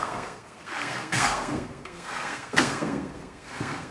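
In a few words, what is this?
hand plane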